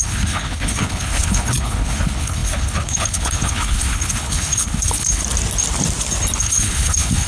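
Dogs panting and moving through grass, with scattered footfalls and rustles and a low steady rumble underneath.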